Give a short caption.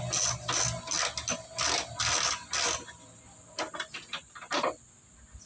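Socket ratchet wrench clicking on a radiator mounting bolt as it is undone.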